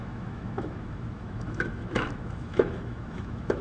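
Short clicks and knocks of hands fitting a hard start kit and its wires into an air conditioner condenser's control panel, about five sharp taps spread out over a steady low rumble.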